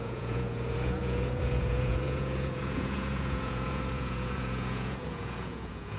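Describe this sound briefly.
Tractor diesel engine working hard, pulling a brick-loaded trolley through deep mud; the load is heavy enough to lift the tractor's front wheels.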